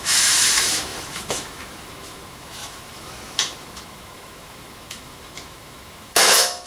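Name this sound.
air pistol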